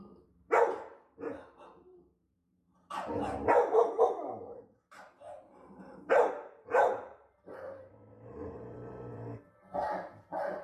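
Six-month-old pit bull barking at dogs on a television, in a string of short, loud barks with a denser run of them about three to four and a half seconds in.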